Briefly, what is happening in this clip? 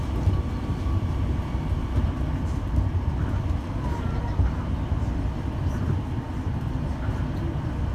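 Tama Monorail train running at speed, heard from inside the car: the steady low rumble of its rubber-tyred running gear on the guideway beam.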